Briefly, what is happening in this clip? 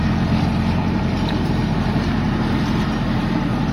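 John Deere tractor's diesel engine running steadily at low speed as it pulls a trailer loaded with oil palm fruit bunches.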